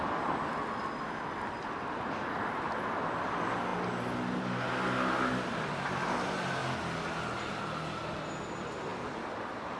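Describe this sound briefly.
City street ambience: steady road traffic noise with people's voices in the background.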